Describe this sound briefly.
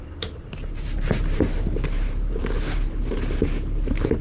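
Hands mixing and kneading a sticky, over-wet bait dough of food scraps and toast crumbs in a plastic bucket.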